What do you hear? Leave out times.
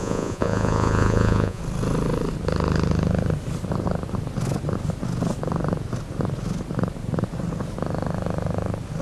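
Domestic cat purring.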